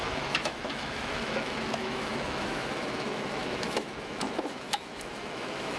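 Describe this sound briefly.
Universal carrier's Ford flathead V8 engine running steadily.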